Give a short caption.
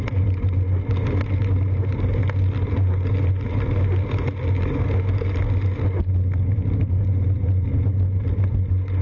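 Loud, steady low rumble of wind and road vibration picked up by a seat-post-mounted GoPro Hero 2 on a moving bicycle, with the hiss of tyres on wet pavement.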